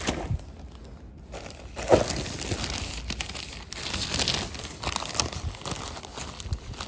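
Clear zip-lock plastic bags of seed packets crinkling and crackling as hands rummage through them. The handling is irregular and gets busier from about one and a half seconds in, with a sharper crackle there.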